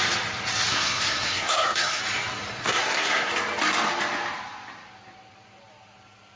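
Reinforcing mesh welding machine working: a rushing hiss with four sharp metallic clanks, one ringing briefly, then it dies down about four seconds in to a low steady hum.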